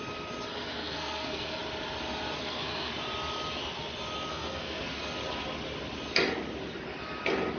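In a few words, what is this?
backup alarm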